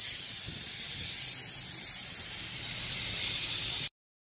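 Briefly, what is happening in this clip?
Air hissing steadily out of a Toyota Land Cruiser's tyre valve as the tyre is let down, with a low hum underneath.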